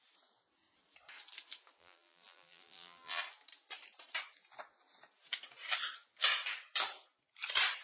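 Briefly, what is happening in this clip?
Toy guns firing: a string of sharp snaps and clacks, irregularly spaced, bunched close together in places.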